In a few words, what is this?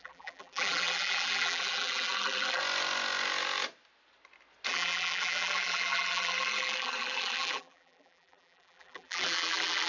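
impact driver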